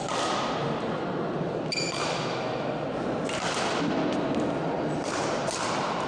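Badminton rackets striking shuttlecocks: a series of sharp, irregularly spaced hits, a few of them with a short ringing ping, echoing in a large hall over a steady murmur of background noise.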